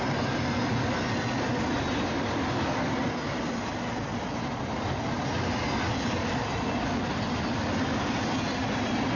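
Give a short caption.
Double-stack container train's cars rolling past: a steady rumble and clatter of wheels on rail.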